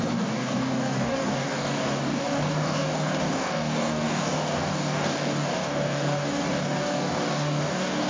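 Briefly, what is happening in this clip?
Antique tractor engine running steadily at an even speed, without revving up.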